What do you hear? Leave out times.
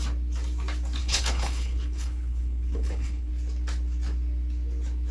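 Soft rustling and crinkling of paper bills and a cash envelope being handled, in scattered short bursts.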